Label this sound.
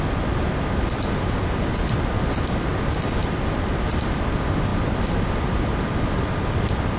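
mouse and keyboard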